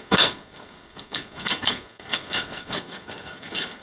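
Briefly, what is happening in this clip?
Small metallic clicks and taps from a first-generation Shimano Dura-Ace sidepull brake caliper being handled and fitted to a steel bicycle fork crown.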